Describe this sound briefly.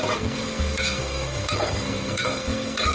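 Perforated steel skimmer ladle scraping and clinking against the aluminium pressure cooker, stirring sliced onions and curry leaves frying in hot oil and ghee, with a steady sizzle underneath.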